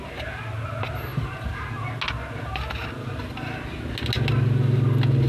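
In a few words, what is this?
fuse box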